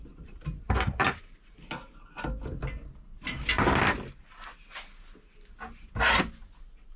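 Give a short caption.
Hands fitting a polishing pad into a drill press chuck, with the motor off.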